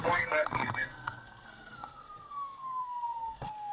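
Police siren wailing: one slow falling sweep of about three seconds, starting to rise again at the very end. Two sharp clicks come near the end.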